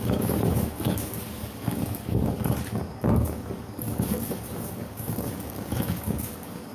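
Shark Navigator vacuum running with its bare extension wand on carpet, sucking up polyester fluff and small hard plastic bits and beads. The pieces clatter and crackle irregularly as they are pulled up the wand, with a few louder knocks, the strongest about three seconds in and again near the end.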